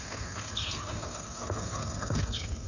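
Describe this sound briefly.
Insects buzzing steadily at a high pitch, with a few short, falling bird chirps scattered through.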